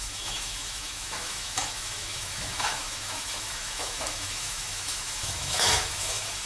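A spatula spreading a layer of boiled rice in a metal kadai, with a few light scrapes and one sharp clack against the pan about five and a half seconds in, over a faint steady hiss.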